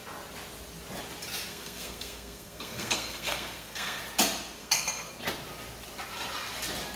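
Breakfast buffet room ambience: scattered clinks and knocks of dishes and serving utensils over a steady low hum, the loudest clink a little under four and a half seconds in.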